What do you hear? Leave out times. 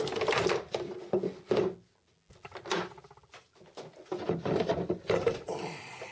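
A white plastic battery box and a 12 V car battery being handled and fitted together: irregular plastic scraping, rubbing and knocking, loudest in two stretches.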